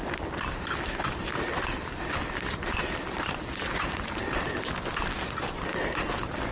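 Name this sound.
footsteps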